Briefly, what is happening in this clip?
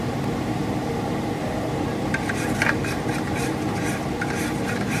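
Steady low hum of the hospital room.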